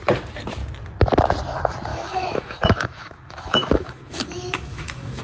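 Pink plastic sippy cup handled on a kitchen counter for juice: a string of sharp clacks and clinks as the cup is knocked down and its lid twisted and pulled off.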